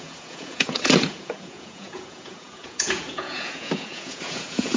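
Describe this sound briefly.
Handling noise: a few scattered sharp clicks.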